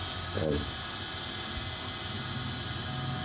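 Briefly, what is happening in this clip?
Steady machine hum with several faint steady tones.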